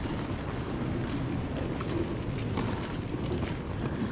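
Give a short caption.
Steady low rumble of suitcase wheels rolling over pavement.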